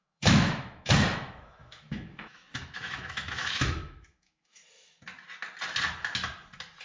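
Two loud knocks close together, then a circular saw cutting through a wooden board in two passes, the second starting a little past the middle.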